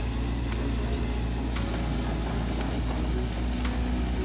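Hitachi ZAX 110M excavator's diesel engine running steadily with a deep, even hum.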